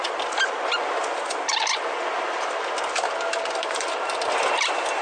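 Scattered small clicks and metallic ticks of hand work on a turbocharger's wastegate, the parts and a small tool being fitted back on, with a short cluster about two seconds in and a sharper click near the end, over a faint hiss.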